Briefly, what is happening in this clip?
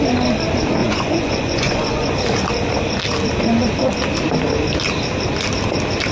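Crickets chirping steadily in the background, a faint, rapidly pulsing high trill, with scattered faint clicks as fingers mix rice on a steel plate.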